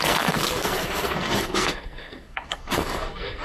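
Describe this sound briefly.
Rustling and brushing of fiberglass attic insulation being pushed aside while a cable is fed through it.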